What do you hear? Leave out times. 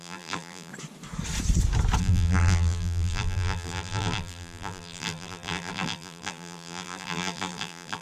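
Hand tools clicking and clinking against metal bolts and fittings under a car, with a ratchet working a bolt.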